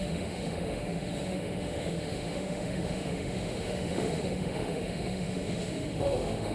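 1/10-scale radio-controlled race cars running laps on an indoor track: a steady wash of motor and tyre noise in a large hall, with a faint wavering whine about six seconds in.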